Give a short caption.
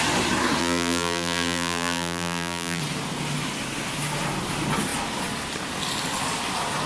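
A vehicle passing on a wet road.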